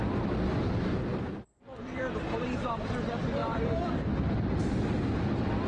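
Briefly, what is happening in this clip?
A deep, continuous rumble with wind buffeting on a TV news crew's outdoor microphone, which the narrator takes for the sound of an explosion.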